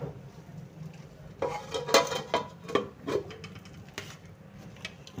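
Light clinks and scrapes of a spoon on stainless steel dishes as rice is served onto a thali, in a cluster from about two seconds in, with one more clink near the end.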